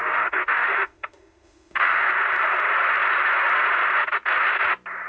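President Lincoln CB radio's loudspeaker hissing with static and interference from strong signals picked up on a rooftop base antenna. The noise cuts out for about a second near the start, comes back at full strength, and drops to a quieter hiss near the end.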